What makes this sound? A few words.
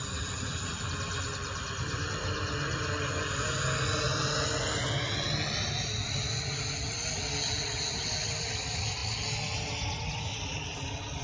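quadcopter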